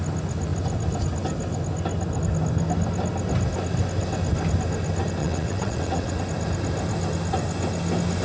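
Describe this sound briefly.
Heavy diesel mining equipment, a crawler bulldozer and a haul truck, running with a steady low engine drone.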